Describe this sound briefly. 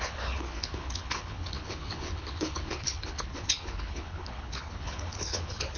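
Mouth sounds of someone eating stir-fried green chillies and century eggs: irregular wet clicks and smacks of chewing, over and over.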